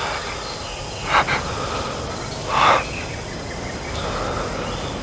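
A man's two short breathy gasps as he catches his breath after climax, about a second and a half and three seconds in, the second louder, over a faint steady outdoor background hiss.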